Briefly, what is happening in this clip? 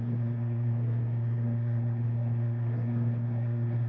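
Engines and propellers of a twin-engine light aircraft in flight, heard from inside the cabin: a loud, steady drone with a strong low hum.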